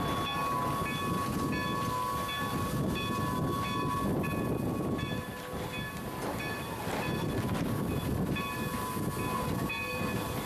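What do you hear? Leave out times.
Inside the cab of a 1909 steam locomotive moving slowly.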